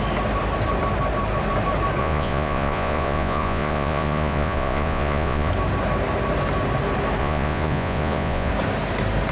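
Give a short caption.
Steady rumble of heavy machinery engines running.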